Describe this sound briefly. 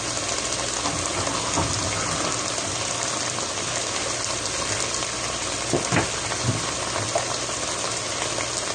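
Onions, bell peppers and tomatoes frying in oil in a pot, a steady sizzle with fine crackles.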